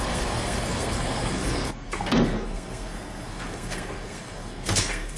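An office door being opened and shut over a steady background rush: a short knock about halfway through and sharp clicks near the end.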